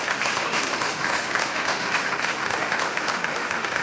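Small audience applauding with a steady patter of hand claps.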